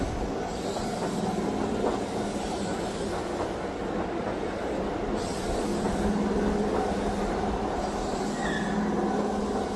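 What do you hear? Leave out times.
Keihan electric train on the track at the station.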